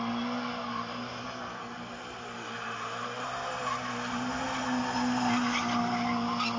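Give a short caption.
Rally car drifting in continuous circles, its engine held at high revs the whole time with its pitch dipping briefly a few times, over the steady squeal and hiss of spinning tyres.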